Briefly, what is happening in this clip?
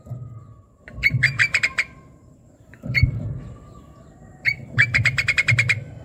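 Javan myna singing.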